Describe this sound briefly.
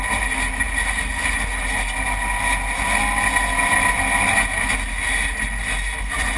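Side-by-side UTV driving fast on a dirt trail, its engine running steadily under load. It is heard from a hood-mounted camera, so the engine comes through together with rumble and rushing noise.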